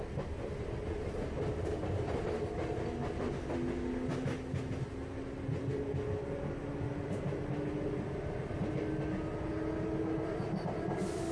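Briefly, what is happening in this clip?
Sotetsu 9000 series electric train heard from inside the car.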